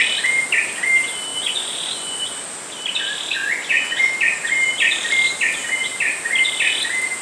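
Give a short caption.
Swamp ambience of wild creatures.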